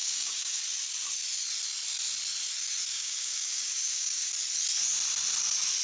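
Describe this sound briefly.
Portable steam autoclave hissing steadily as steam escapes from the valve on its lid.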